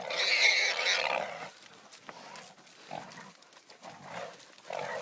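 A white wild boar, held by catch dogs, squealing loudly for about a second and a half near the start. It follows with shorter, fainter squeals and grunts about once a second.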